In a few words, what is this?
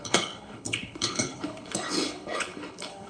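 cutlery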